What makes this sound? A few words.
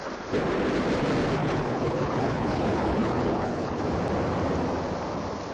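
thunderstorm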